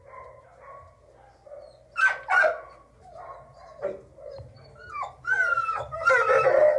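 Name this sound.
dog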